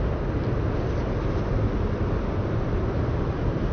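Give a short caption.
Steady low outdoor rumble.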